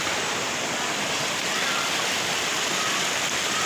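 A shallow, rocky river running over stones: a steady rush of water.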